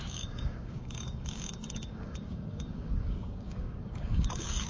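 Spinning reel being cranked in irregular spurts while fighting a hooked fish. Its gears and rotor whir and click, with a longer, louder run of cranking near the end.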